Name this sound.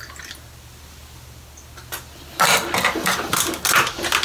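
sink tap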